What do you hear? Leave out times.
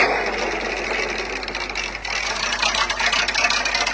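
Road-legal Porsche 917's engine idling, a steady, rapid, even pulse from its exhaust.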